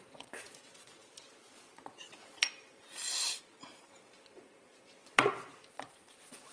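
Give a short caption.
Paper towel rubbing and scraping over a small metal-putty test piece on a tabletop, with scattered small clicks and knocks.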